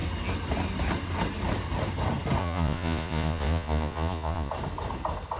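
MBTA bi-level commuter rail coaches rolling past close by, a steady low rumble with their wheels clicking and clattering over the track.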